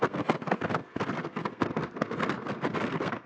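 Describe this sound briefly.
Strong gusty wind buffeting the microphone in quick, irregular blasts, over the steady roar of a four-engine Boeing 747-400 jet on low final approach.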